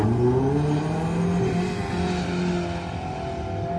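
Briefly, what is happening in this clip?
A drift car's engine holds a steady note.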